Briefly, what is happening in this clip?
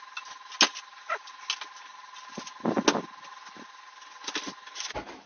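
Clicks, taps and light metal clatter from handling a computer power supply's sheet-steel case by hand.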